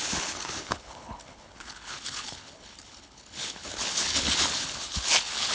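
Dry leaf litter rustling and crunching under footsteps and a dead white-tailed deer being dragged by its leg across the forest floor, louder from about three seconds in.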